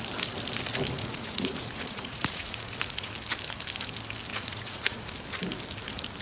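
Rain falling: a steady hiss with many separate drop taps scattered through it.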